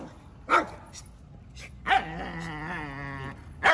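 Dog barking: a sharp bark about a second in and another near the end, with a long, wavering drawn-out cry between them.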